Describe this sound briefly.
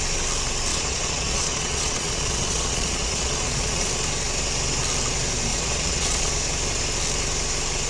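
Scion xA's four-cylinder engine idling steadily, heard up close in the open engine bay.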